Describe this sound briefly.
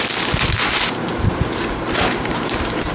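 A white padded shipping mailer and the thin foam wrap around a small box being handled and pulled open by hand.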